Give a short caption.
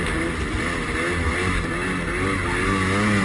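Arctic Cat M8 snowmobile's two-stroke engine running under the rider, heard from a helmet camera, its pitch rising and falling as the throttle is worked.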